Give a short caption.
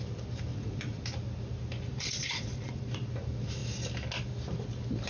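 Handling noises close to the microphone.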